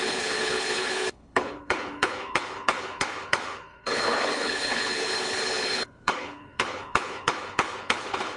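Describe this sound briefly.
Cordless drill working at a stripped hex-head screw in a DeWalt planer's cutter head, trying to dig it out.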